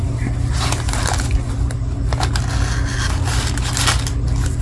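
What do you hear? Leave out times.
Paper and plastic packaging rustling and crinkling in short, irregular bursts as gift tags and wrapped items are handled, over a steady low hum.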